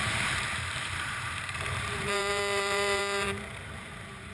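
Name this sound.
wind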